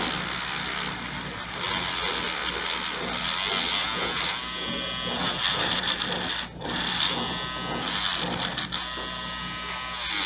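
Wire brush scraping and scouring scale and rust, softened by vinegar, off a metal part of a steam ironing station. The harsh scraping comes and goes in passes over a steady low hum.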